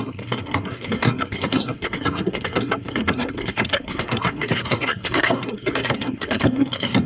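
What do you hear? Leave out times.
Small engine of an irrigation water pump running with a rapid, rough, even beat.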